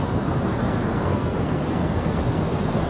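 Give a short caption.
Steady rush of river water flowing over rocks, an even noise strongest in the low and middle range.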